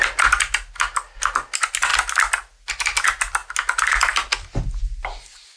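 Typing on a computer keyboard: quick runs of key clicks broken by short pauses, thinning out to a few single clicks near the end.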